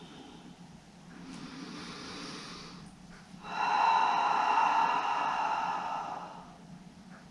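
A woman breathing audibly through a held yoga stretch: a faint inhale about a second in, then a longer, louder exhale from about three and a half seconds in to six and a half.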